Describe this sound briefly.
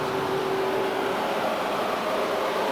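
Cabin noise of a Konstal 105Na tram.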